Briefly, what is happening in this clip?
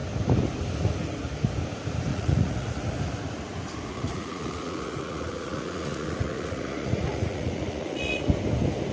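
Steady rumbling background noise with irregular low thuds throughout, like wind or handling noise on a microphone.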